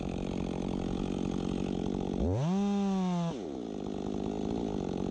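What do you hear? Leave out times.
Freshly rebuilt two-stroke chainsaw cutting steadily under load into the base of a Douglas fir.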